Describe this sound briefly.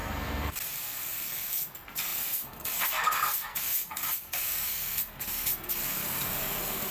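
R22 refrigerant gas hissing as it is blown out through a chest freezer's refrigerant tubing to flush out oil and moisture.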